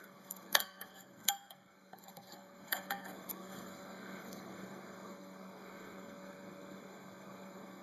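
A few light clicks and taps of a small plastic 3D print being handled over the printer's glass bed, then a steady low hum.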